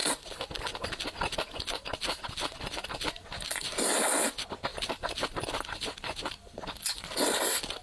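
Thick noodles in spicy sauce slurped into the mouth three times, each slurp about half a second long, with wet chewing and mouth clicks in between.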